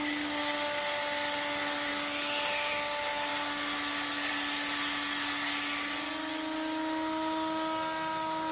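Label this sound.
fly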